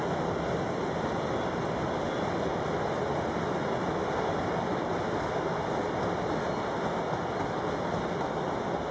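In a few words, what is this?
freight train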